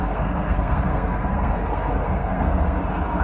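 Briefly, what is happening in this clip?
A steady low background hum, unchanged throughout, with no distinct events standing out.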